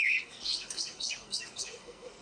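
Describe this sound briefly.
Cockatiels chirping.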